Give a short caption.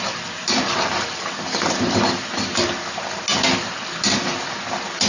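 Rice-flour balls deep-frying in hot oil in a non-stick kadai, the oil bubbling, while a wire frying skimmer stirs them.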